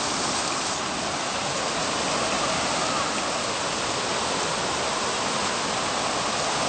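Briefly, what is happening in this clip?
Floodwater from an overflowing creek rushing across a road: a steady, loud rush of fast, churning water.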